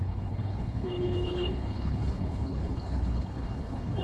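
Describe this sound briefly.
Steady low outdoor rumble with two short beeps of a vehicle horn.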